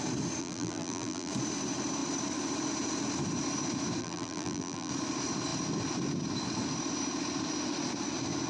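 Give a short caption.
Iveco side-loader garbage truck's diesel engine running at the kerb while the hydraulic bin-lifting arm works, with a steady high whine over the engine.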